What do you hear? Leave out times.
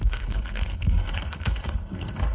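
Clear plastic parts bag crinkling and rustling in the hands, with small resin model pieces clicking against each other inside. A few dull low bumps from handling.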